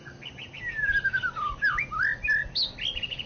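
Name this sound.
chicken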